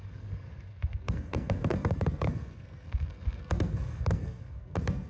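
Aerial fireworks shells bursting: quick runs of sharp cracks over a low rumble, in three clusters, starting about a second in, around four seconds and near the end.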